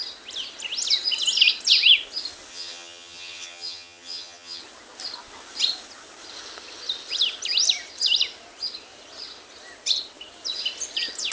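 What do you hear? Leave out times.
Small songbirds chirping and calling, a busy run of short high chirps and trills that comes and goes.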